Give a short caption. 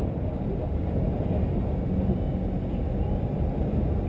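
Steady low wind rumble on a hood-mounted camera's microphone as a Toyota 4Runner drives along a snowy road, with the vehicle's running noise underneath.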